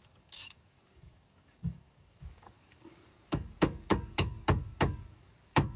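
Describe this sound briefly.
Rubber mallet striking the handle of a wrench over and over to break loose the 17 mm rear brake caliper bracket bolt.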